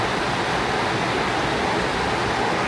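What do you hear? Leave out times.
Steady rush of a mountain stream's waterfall pouring over granite slabs into a pool, an even, unbroken roar of water.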